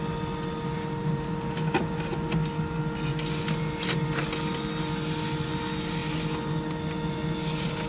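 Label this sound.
machine hum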